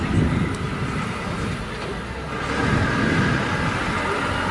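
Heavy diesel truck engine, a Volvo FH tractor unit hauling a low-loader trailer, running as it pulls slowly past. It is a steady low rumble that grows louder about two and a half seconds in.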